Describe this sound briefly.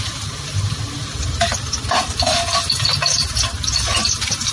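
Hot oil sizzling and crackling in a wok with fried tinapa (smoked fish), with a few sharp clicks of a metal spatula against the pan.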